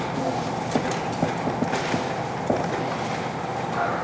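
Dry-erase marker writing on a whiteboard: a few faint taps and short squeaks over a steady room noise.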